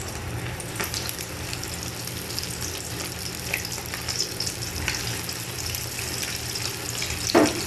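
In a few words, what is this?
frying oil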